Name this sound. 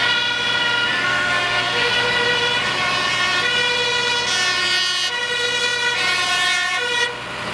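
siren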